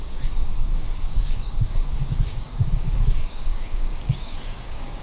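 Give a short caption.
Outdoor woodland ambience: faint bird chirps and a thin, steady, high insect tone over a low rumble.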